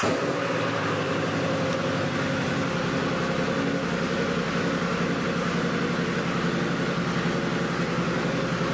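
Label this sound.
motorcycle engine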